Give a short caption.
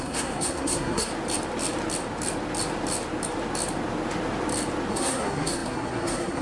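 Ratchet wrench clicking rapidly as it is worked back and forth on a riding mower engine, loosening the spark plug of an engine flooded with gas.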